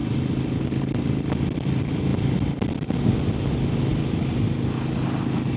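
Harley-Davidson Sportster XL1200N's air-cooled 1200 cc V-twin running steadily at cruising speed while the bike is ridden along a dual carriageway.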